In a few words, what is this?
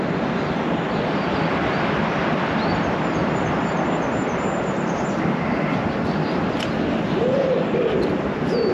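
pigeon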